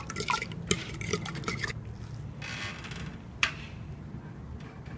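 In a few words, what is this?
egg beating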